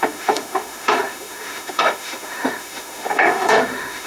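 Plastic water-line fittings being handled and hand-tightened onto an RV water heater's connections: a string of sharp clicks and knocks, some ringing briefly. The loudest two come close together about three and a half seconds in.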